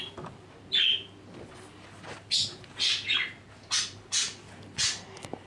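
A small bird chirping and squawking, about a dozen short, high calls that come faster in the second half.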